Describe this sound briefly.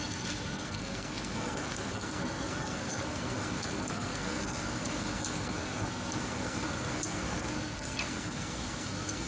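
Flour-coated chicken pieces deep-frying in a pot of hot oil, the oil sizzling steadily with a few small ticks.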